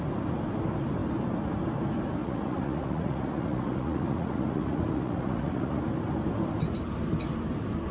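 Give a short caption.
Steady cabin noise of a Boeing 787-9 airliner at cruise: a constant low rush of airflow and engine drone.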